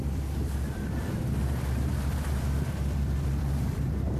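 Motorboat underway through choppy water: wind buffeting the microphone over the steady drone of the engine and the wash of water against the hull.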